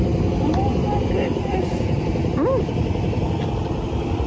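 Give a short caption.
Steady low outdoor rumble of a parking lot, with vehicle noise and wind buffeting the phone's microphone.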